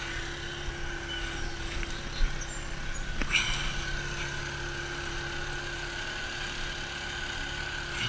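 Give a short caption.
Boat motor running steadily at low speed, a constant hum under low rumble, with a few knocks and rustles as branches are handled.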